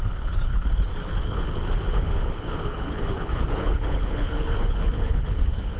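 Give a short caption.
Kubota tractor's diesel engine running under load as it pulls a disc plough through mud.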